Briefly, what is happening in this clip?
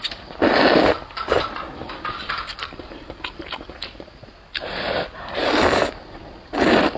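Glass noodles (vermicelli) slurped up from a bowl of spicy broth.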